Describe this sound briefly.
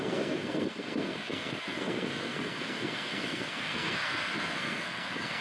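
A John Deere S680 combine harvesting wheat, with a John Deere 9360R 4WD tractor and grain cart running alongside: a steady drone of diesel engines and threshing machinery.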